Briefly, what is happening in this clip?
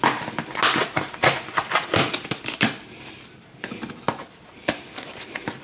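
Cardboard cereal box of four-grain flakes being handled and torn open.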